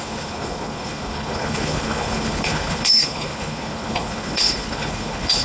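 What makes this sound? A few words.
wrench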